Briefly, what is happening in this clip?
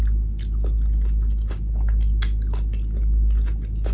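Close-miked chewing of mouthfuls of vegetable biryani and cauliflower curry eaten by hand.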